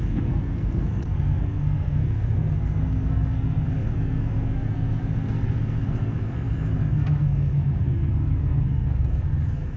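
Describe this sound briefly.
Mercedes-Benz Actros truck's diesel engine running while driving, heard from inside the cab; the engine note rises and falls a little.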